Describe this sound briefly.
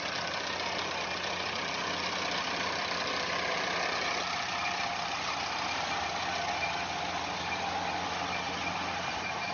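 Kubota crawler combine harvester running as it cuts and threshes rice, a steady mechanical din of engine and machinery.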